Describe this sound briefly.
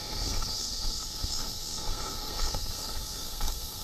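Insects trilling steadily, high-pitched.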